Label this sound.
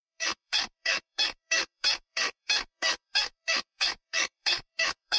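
sound effect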